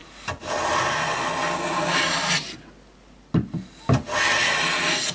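No. 5.5 bench plane with a cambered blade taking two long strokes along the edge of a board, each a steady hiss of a full-width shaving being cut. Short knocks come before each stroke.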